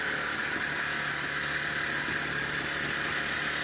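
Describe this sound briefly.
Electric power saw running steadily while it makes the rough cut through a door for a pet door opening.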